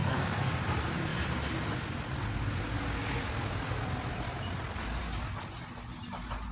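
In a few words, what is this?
vehicle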